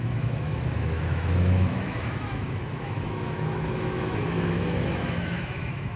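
Street traffic passing close: motorcycles and cars driving by, with engine noise loudest just before two seconds in.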